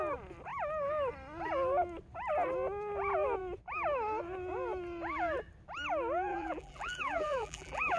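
A litter of newborn puppies crying: several high, wavering whines that overlap and follow one another almost without a break.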